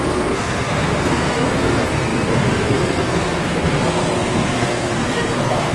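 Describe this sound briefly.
Model train running along its track, a steady running noise with faint steady tones.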